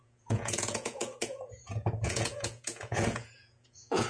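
A quick run of clicks and clattering as the multimeter, its test leads and the iron's plug are handled on a workbench, over a faint steady low hum.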